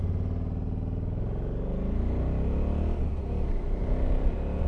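Motorcycle engine, heard from the rider's position, running steadily as the bike moves off, then rising in pitch as it accelerates along the road.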